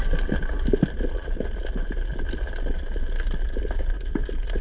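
Underwater ambience picked up by a camera in its housing: a steady low rumble with a faint steady tone above it, and irregular small clicks and crackles scattered throughout.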